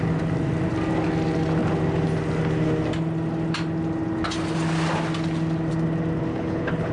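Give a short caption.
Steady drone of a fishing trawler's engine and deck hydraulics, several steady tones held throughout, while the net is hauled aboard. Scattered knocks and rattles.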